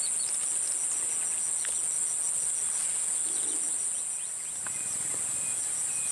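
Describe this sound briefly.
Steady, high-pitched chorus of insects ringing without pause.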